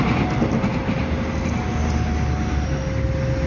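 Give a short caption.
Passenger train rumbling past at a level crossing.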